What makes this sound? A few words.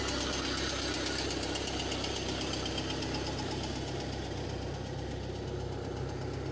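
combine harvester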